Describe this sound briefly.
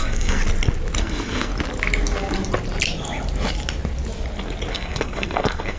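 Close-miked chewing of fried masala Maggi noodles, with many sharp crunchy bites and wet mouth clicks.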